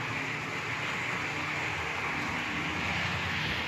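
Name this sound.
train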